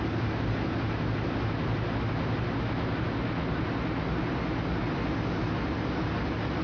Sound effects > Other
End-of-the-world environment (Ambiente do fim do mundo) With long tail
This is an effect to use for: anguish, evil, bad things, shortness of breath, madness, irritation, dread, terror, cemetery, bleeding, and even the end of times.
pain, Tensao, subterrneo, dor, anguish, terror, angustia, espaco, ambiente, tension, underground, environment, space